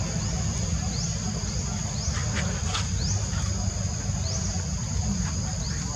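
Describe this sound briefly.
Forest ambience dominated by a steady high-pitched insect drone from cicadas or crickets.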